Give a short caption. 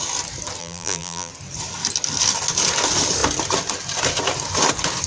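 Scattered clinks and knocks of a metal spoon against a metal cooking pot.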